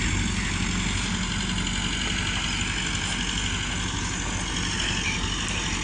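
Massey Ferguson 385 tractor's four-cylinder diesel engine running steadily under load while pulling a laser land-levelling scraper.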